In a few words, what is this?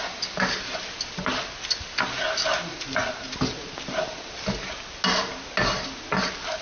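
stirring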